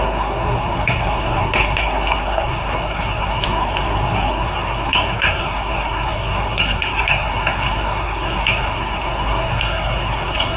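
Breaded chicken tenders shallow-frying in a stainless steel pan of oil that is not quite hot yet: a faint steady sizzle with scattered sharp pops and clicks, several in quick runs, as more pieces are laid in with tongs.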